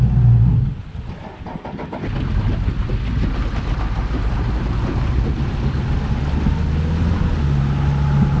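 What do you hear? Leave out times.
Wind buffeting the microphone.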